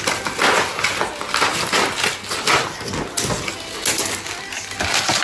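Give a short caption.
Plastic packaging crinkling and rustling in irregular bursts as a dog-food pouch is handled and opened, with a pug sniffing and eating at food lying on the plastic wrap.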